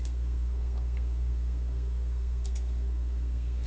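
Computer mouse clicks: a quick double click at the start and another about two and a half seconds later, with a few fainter single clicks. Under them runs a steady low hum.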